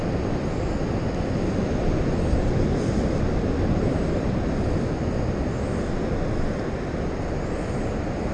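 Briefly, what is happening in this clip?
Steady wind and ocean surf noise, with a few faint short high chirps scattered through it.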